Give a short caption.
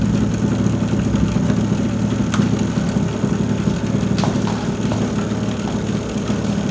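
A belt-driven rig running steadily: a DC motor, powered from a supercapacitor bank, turns the large pulley of a three-phase motor used as an alternator, giving an even low hum. A few faint clicks are heard along the way.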